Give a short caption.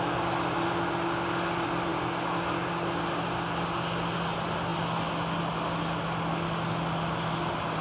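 Boeing 787 Dreamliner's jet engines running steadily, a rushing roar with a few steady whining tones.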